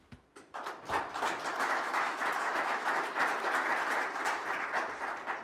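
Audience applauding, a dense patter of many hands clapping that builds about a second in and dies away near the end.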